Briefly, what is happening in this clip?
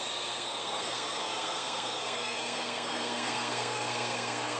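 Table saw running and ripping a wooden board along its fence.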